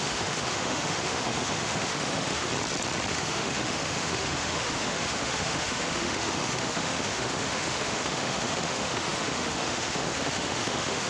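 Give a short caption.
Heavy rain pouring steadily through forest trees, an even, unbroken hiss of falling water.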